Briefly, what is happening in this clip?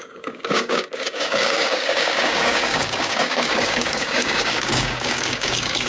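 A keyboard's bare key plate is handled and washed in a tub of soapy water, with irregular knocks, clunks and splashes. After a short gap, a flex-shaft rotary tool with a small brush wheel scrubs plastic keycaps in the water.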